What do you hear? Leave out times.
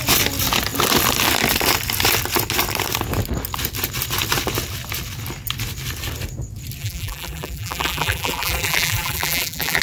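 Thin plastic packet crinkling and rustling as bone meal is shaken out of it onto a soil mix.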